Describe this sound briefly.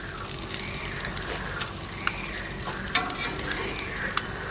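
Bacon and fried eggs sizzling on a hot gas griddle plate, a steady hiss full of small crackles from spattering fat. A metal spatula scrapes across the plate as a slice of toast is turned.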